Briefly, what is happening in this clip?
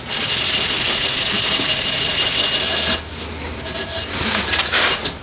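Quick hand scraping strokes of a steel blade along a wooden saw handle.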